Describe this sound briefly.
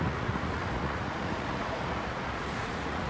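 City street traffic.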